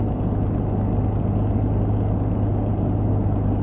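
Low, steady rumble with a constant hum inside a car cabin.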